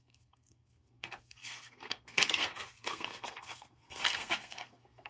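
Rustling and crinkling of hands rubbing and shifting stuffed crocheted yarn pieces, in several short bursts, the longest in the middle.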